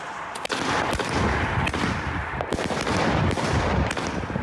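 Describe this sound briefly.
Argento Goya 49-shot firework battery firing.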